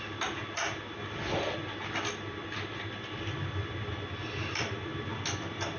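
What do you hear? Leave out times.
A few scattered light clicks and taps of plastic toy cars being handled, over a faint steady low hum.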